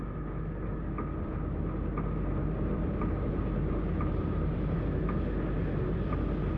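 Steady low mechanical rumble with a thin steady ringing tone above it and a short tick about once a second, slowly growing louder.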